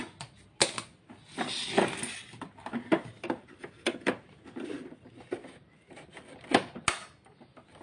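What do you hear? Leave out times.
Plastic parts of an Akira canister vacuum cleaner being handled and fitted back together: a filter cover pressed on and the hose pushed into its inlet. It makes an irregular string of clicks and knocks.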